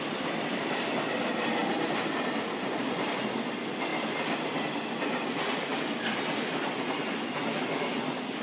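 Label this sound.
freight train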